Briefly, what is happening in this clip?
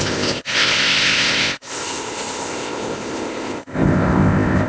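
Chili paste sizzling as it fries in a wok, stirred with a wooden spatula. The hiss comes in short pieces, each ending in a brief gap where clips are cut together.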